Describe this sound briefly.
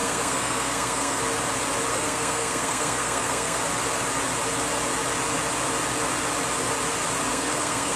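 Laser engraving machine running while it engraves a photo onto a plaque: a steady, unchanging fan-like whir.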